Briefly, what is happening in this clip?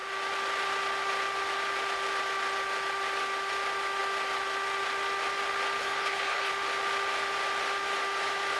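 Aircraft intercom feed in a Cessna Skyhawk: a steady electrical hum of several fixed pitches over a hiss.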